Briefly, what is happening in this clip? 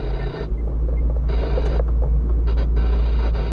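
Car engine and tyre noise heard from inside the cabin while driving slowly, the low rumble swelling a few times as the car speeds up.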